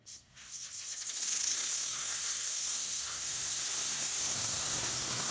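A can of compressed-air duster sprays through its straw nozzle onto a fidget spinner in a loud, steady hiss, spinning the spinner up. There is a short puff about a third of a second in, then a continuous blast that cuts off suddenly near the end.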